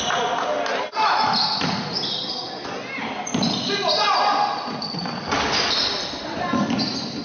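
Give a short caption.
Basketball game in an echoing gym: the ball bouncing on the hardwood floor, sneakers squeaking as players run and cut, and players' voices calling out.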